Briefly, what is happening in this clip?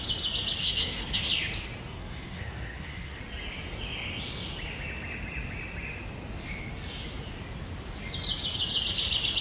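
Small songbirds singing.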